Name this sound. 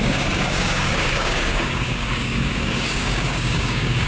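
machine hum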